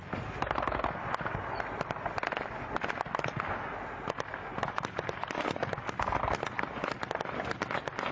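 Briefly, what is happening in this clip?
Sustained gunfire in a firefight: many rapid shots overlapping into a dense, continuous crackle, loud throughout.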